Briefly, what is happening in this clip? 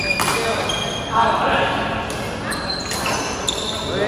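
Badminton doubles rally: sharp racket strikes on the shuttlecock and short squeaks of shoes on the court floor, echoing in a large hall over a background of distant voices.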